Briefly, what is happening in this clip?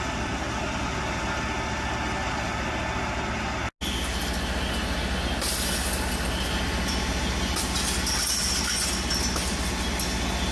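Fire trucks' diesel engines running steadily at the scene, a constant heavy hum.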